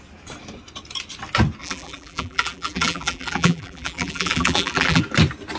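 Irregular clicks, taps and knocks of hands working small parts on a desktop PC case while fitting an external antenna. It is quiet for about a second, there is a heavier knock about a second in, and the clicking grows busier in the second half.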